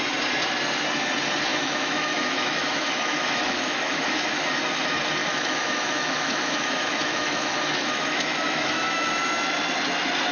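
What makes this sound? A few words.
electric motor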